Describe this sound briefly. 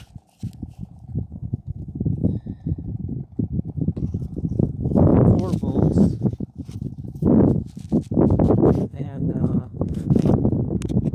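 A man's low, indistinct talking, mixed with handling clicks and knocks.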